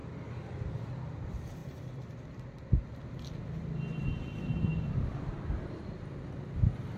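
Steady low rumble of street traffic, with two short thumps as shirts are laid down on the glass counter, the first a little before halfway and the second near the end.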